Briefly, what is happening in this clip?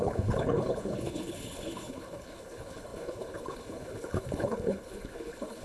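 Scuba divers breathing underwater through demand regulators.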